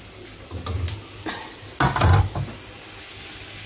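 A couple of light knocks, then a loud clatter of several sharp knocks about two seconds in, as a steel spice box is lifted out of a kitchen drawer and set down by the stove.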